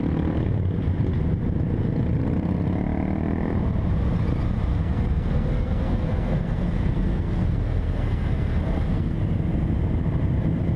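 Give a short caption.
A BMW F800GS parallel-twin motorcycle riding steadily in traffic, its engine mixed with constant wind rush on the helmet or body-mounted camera.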